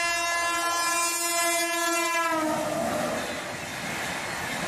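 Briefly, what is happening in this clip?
An Indian Railways WAP7 electric locomotive's horn sounds two long blasts.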